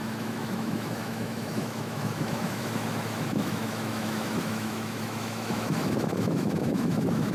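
A boat's engine runs with a steady low drone under wind and sea noise. From about five and a half seconds in, louder irregular rumbling gusts of wind hit the microphone.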